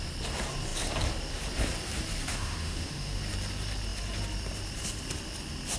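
A few faint rustles of cloth as a headscarf and handkerchief mask are adjusted by hand, two of them close together near the end, over a steady low hiss and hum.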